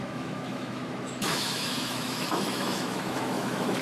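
Subway car noise: a steady train hum that steps up louder about one and a half seconds in, with a knock partway through and another at the end.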